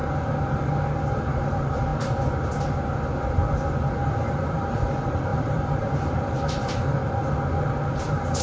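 Forced-air heater vent blowing: a steady low rumble of moving air with a faint, even hum above it and a few faint ticks.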